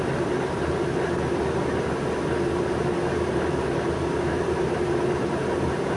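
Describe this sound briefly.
New Flyer C40LF transit bus's natural-gas engine idling steadily while the bus stands still, heard from inside the passenger cabin as an even low rumble with a constant hum.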